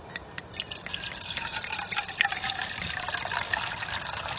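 Red wine poured from a glass bottle into a metal camping mug, the pour starting under a second in with many small splashes as the mug fills.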